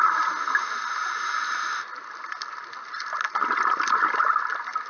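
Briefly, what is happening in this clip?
Scuba diver's exhaled bubbles bubbling from the regulator, heard underwater.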